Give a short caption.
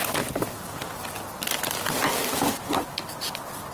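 Small metal clips being pushed and slid onto a plastic hitch cover with a thin screwdriver and fingers: an irregular scatter of short clicks and scrapes.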